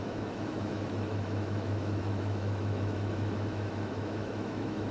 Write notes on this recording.
Recorded inside the reception hall with a Zoom h5. Recorder sitting approx 2 meters high on a ledge. Vending machine has a nice phasing hum.